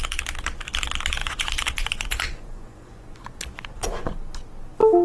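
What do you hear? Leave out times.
Mechanical keyboard typing on a top-mount Matrix 2.0 Add with an aluminum plate, retooled Cherry MX Black linear switches lightly lubed with Krytox 205g0, GMK keycaps and Durock stabilizers. The keystrokes come quickly and evenly.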